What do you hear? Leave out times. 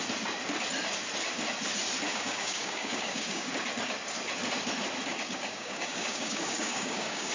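Sri Lankan diesel multiple unit (power set) running past close by. Its wheels clatter over rail joints and points, and brief high squeals come from the wheels.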